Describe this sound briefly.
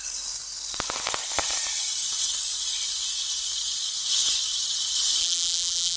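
Margarine melting and sizzling in a hot non-stick frying pan.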